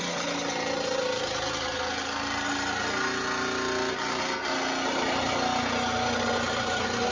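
Electric drill driving a Dicfeos double-headed nibbler attachment, running steadily as its punch cuts through 18-gauge copper sheet.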